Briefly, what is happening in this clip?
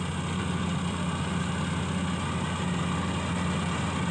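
Tracked mini rice combine harvester running steadily as it cuts and threshes paddy, a steady engine hum with machine clatter.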